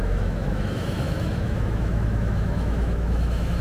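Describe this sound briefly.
Canal taxi boat's engine running loud and deep, its note climbing as the boat gets under way.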